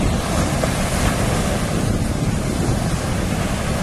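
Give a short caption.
Ocean surf breaking and washing in.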